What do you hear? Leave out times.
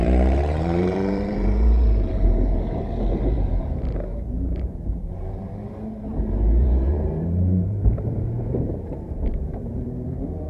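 Derby car's engine heard from inside the cabin, revving hard and easing off in repeated rising sweeps as it accelerates over a rough dirt track, with a deep rumble underneath.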